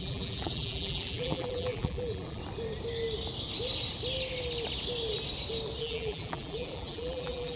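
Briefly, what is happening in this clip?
Woodland bird chorus: several birds singing and chirping at once.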